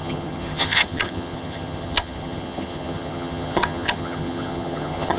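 A handful of sharp clicks and knocks spread through, over a steady hiss that swells between them and drops after each one, with a faint high whine throughout.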